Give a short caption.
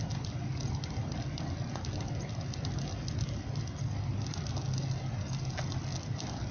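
Small open fire crackling, with scattered sharp pops over a steady low rumble.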